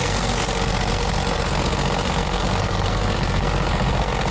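Westerbeke marine diesel generator running steadily just after starting, with a fast, even engine beat, cold and freshly fitted with a new water pump.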